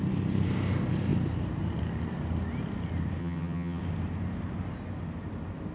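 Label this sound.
traffic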